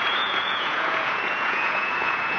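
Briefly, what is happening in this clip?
Large audience applauding steadily, with several long, high whistles held over the clapping.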